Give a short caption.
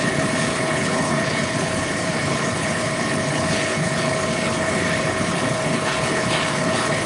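A machine running steadily, a constant hum with several steady whining tones over an even noise, and a few faint ticks.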